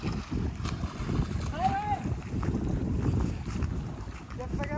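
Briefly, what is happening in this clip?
Wind buffeting the microphone over the splashing of people swimming in a canal.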